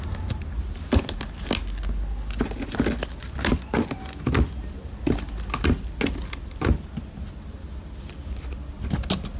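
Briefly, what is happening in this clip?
Cats scrabbling and pawing inside a cardboard box.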